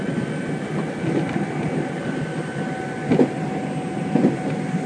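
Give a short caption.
Nankai 7100 series commuter train running, heard inside the car beside a closed door: a steady rumble with a few sharp knocks.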